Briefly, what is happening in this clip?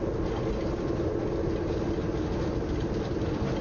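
Nanbu Jūkan Railway diesel railbus running steadily along the line, heard from inside the cabin: an even engine and running drone with a steady two-note hum.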